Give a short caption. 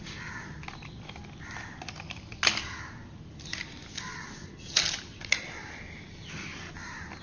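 Plastic toy cars handled and set down among large plastic building blocks: scattered sharp plastic clicks and light clatters, with quiet stretches between.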